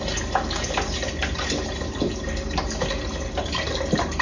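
Broth pouring from a carton into a pot of gumbo: a steady stream of liquid with small splashes. The carton is held turned so that it pours smoothly rather than popping.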